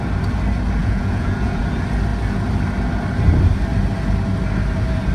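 Steady low rumble of a car driving on a waterlogged highway in the rain, heard from inside the cabin: road, tyre and engine noise.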